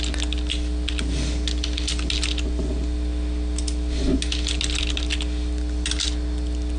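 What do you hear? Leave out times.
Typing on a computer keyboard.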